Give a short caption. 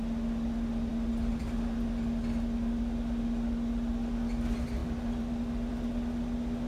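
Alexander Dennis Enviro200 bus running, heard from the rear seats: a low engine and road rumble under a steady whine that holds one pitch throughout, the kind of whine given off by the bus's engine cooling fan.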